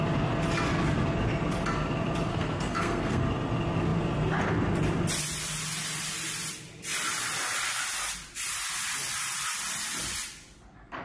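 Multi-station rotary hydraulic press for brake pads running with a steady hum and a few clicks. About halfway through, a loud air hiss from the press starts suddenly, lasts about five seconds with two brief dips, and cuts off.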